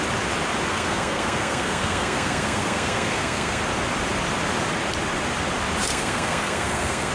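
Steady rush of turbulent river water churning below a lock and dam, an even noise with no breaks.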